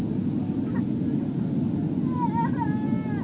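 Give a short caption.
Steady cabin noise of a passenger jet descending to land: engines and airflow in an even, low, constant rush.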